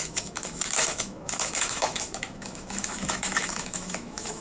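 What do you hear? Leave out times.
Close-up handling of small objects and packaging: irregular light clicks and taps with bursts of crinkling.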